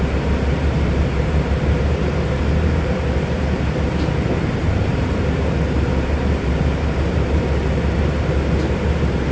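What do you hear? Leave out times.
New Flyer XD60 articulated diesel bus heard from inside while under way: a steady low engine and road rumble.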